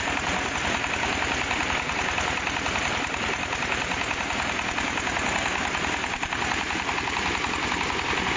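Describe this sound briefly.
Single-cylinder diesel engine driving a mobile corn sheller.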